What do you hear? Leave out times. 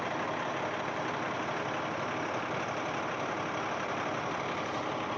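Cummins C6TA turbocharged inline-six diesel of a 1995 Kenworth van truck idling steadily, heard from inside the cab.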